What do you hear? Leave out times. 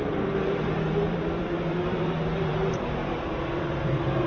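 A steady motor hum over background noise.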